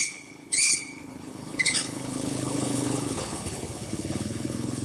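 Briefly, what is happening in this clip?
Baby long-tailed macaque screaming in distress while an adult grips its tail.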